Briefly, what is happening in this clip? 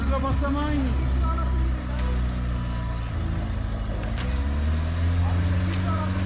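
Land Rover Defender's engine running steadily close by.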